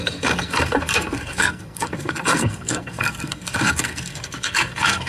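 Needle-nose pliers clicking and scraping against the steel return springs and shoes of a drum brake as the springs are worked off: a quick, irregular run of small metallic clicks and taps.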